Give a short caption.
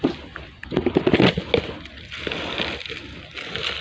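Close handling noise while a freshly caught climbing perch is unhooked.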